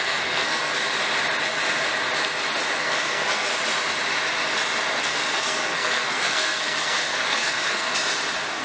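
A steady, loud rushing mechanical noise with a faint clatter in it, easing slightly near the end.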